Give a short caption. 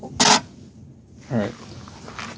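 Hand-tool work on a snowmobile carburetor: irregular clicks, scrapes and rattles of a screwdriver and metal parts being handled.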